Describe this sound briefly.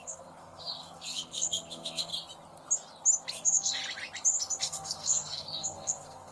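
A mourning dove cooing.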